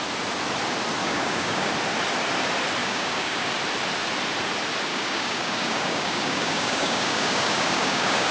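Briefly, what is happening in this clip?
Small sea waves breaking and washing up a sandy beach.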